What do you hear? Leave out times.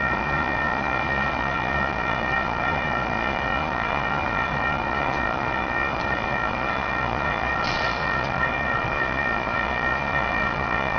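Union Pacific diesel-electric freight locomotives idling while stopped, a steady engine hum with a steady high-pitched whine over it, broken by a few short hisses.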